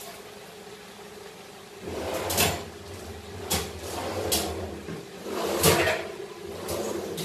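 Kitchen clatter from about two seconds in: six or so sharp knocks and clicks with a low rumble between them, the loudest near the middle, like cupboard doors or utensils being handled. A faint steady hum lies under it.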